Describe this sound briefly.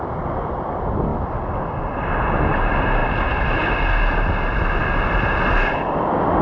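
Surf breaking and washing on a beach.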